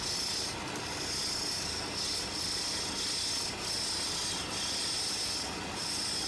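Steel turning chisel cutting into a spinning wooden leg on a wood lathe: a loud, steady scraping hiss with a high edge, easing off briefly every second or so.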